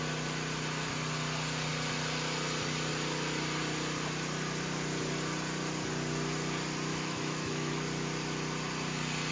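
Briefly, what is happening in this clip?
Pressure washer running steadily: a constant engine-like hum with the hiss of the water spray washing vinyl siding.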